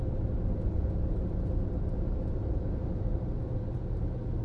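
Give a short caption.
MAN Lion's Coach diesel engine running steadily: an even low rumble with a constant hum and no change in pitch.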